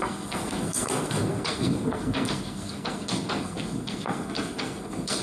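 Chalk tapping and scratching on a chalkboard as words are written by hand: an irregular run of short taps and strokes, several a second, with the sharpest about a second in and again near the end.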